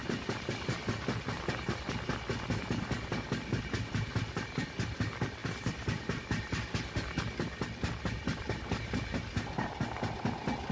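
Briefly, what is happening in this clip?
Express passenger train running on the rails, heard from inside a sleeper coach with opening windows.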